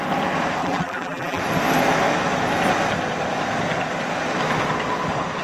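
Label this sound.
bucket truck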